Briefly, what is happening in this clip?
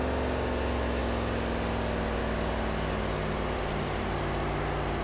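Heavily loaded diesel engine of a pulling tractor running hard while dragging a weight sled down the track. The engine note is loud and steady, and its pitch sinks slowly as the engine labours against the load.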